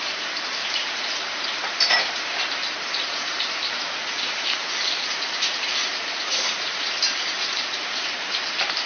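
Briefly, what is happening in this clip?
Stir-frying in a wok: steady sizzling with frequent sharp knocks of the ladle against the wok.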